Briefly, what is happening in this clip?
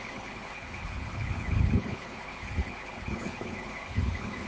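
Low gusty rumble of wind on the microphone. Under it runs a faint high whine that keeps warbling up and down.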